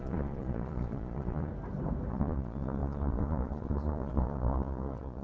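Strong wind buffeting the microphone: a rough, low rumble that swells and dips in gusts.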